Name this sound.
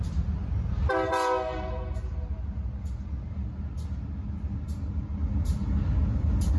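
train horn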